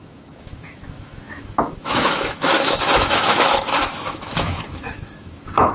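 A plastic produce bag crinkles and rustles for about two seconds as a green pepper is handled out of it. Near the end, a cleaver chops once, sharply, onto the wooden chopping board.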